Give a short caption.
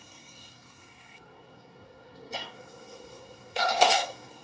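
Onion-tomato masala for pav bhaji sizzling in a kadhai as it is stirred, a steady frying hiss.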